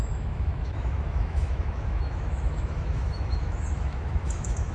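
Park ambience: a steady low rumble with a few faint, short, high bird chirps, most of them near the end.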